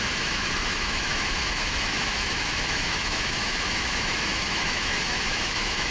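Waterfalls pouring into a plunge pool: a steady, even rushing hiss of falling water.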